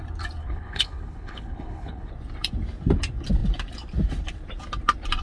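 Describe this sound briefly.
Chopsticks clicking and scraping against an opened metal tuna can, many small irregular taps, with chewing in between.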